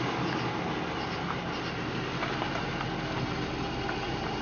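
Car engine idling steadily, a low even rumble under a hiss, with a few faint ticks.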